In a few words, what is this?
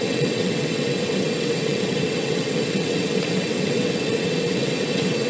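machine roar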